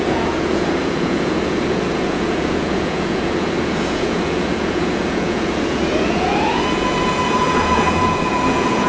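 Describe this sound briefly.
MARTA rapid-transit train at a station platform, a steady rumble and hiss.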